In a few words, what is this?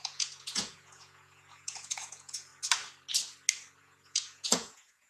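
handling noise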